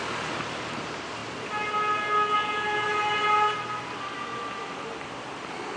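Street traffic noise with a vehicle horn sounding one steady blast of about two seconds, starting about one and a half seconds in, followed by a fainter, shorter tone.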